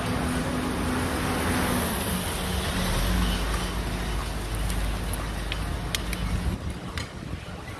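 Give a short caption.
Street traffic heard from an open horse-drawn carriage: steady road noise over a low rumble.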